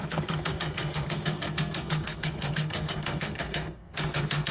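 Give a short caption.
A 1961 Smith-Corona Secretarial manual typewriter being typed on fast.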